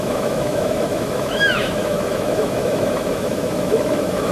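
Elk giving one short, high mewing call about one and a half seconds in, its pitch arching up and then down: the mew that elk use as a contact call within a herd. A steady low background noise runs underneath.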